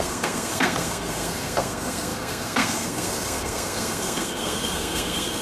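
Whiteboard eraser rubbing across a whiteboard as the board is wiped clean, faint, with a few short knocks, the clearest about a half and two and a half seconds in.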